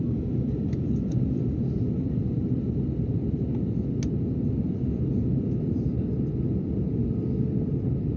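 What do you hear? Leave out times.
Steady loud rumble of an airliner in flight, heard inside the passenger cabin: engine and airflow noise with a few faint ticks.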